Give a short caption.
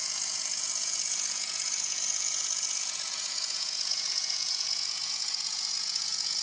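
An engine running steadily.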